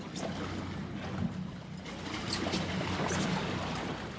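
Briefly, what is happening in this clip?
Outboard motor idling with a steady low hum under wind buffeting the microphone, with several short bursts of splashing as the hooked tuna thrashes beside the boat.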